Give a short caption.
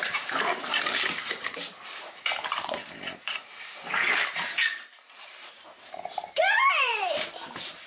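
Two English bulldogs, a puppy and an adult, play-fighting: growls and barks, with several high yelping calls that slide down in pitch, among bursts of scuffling.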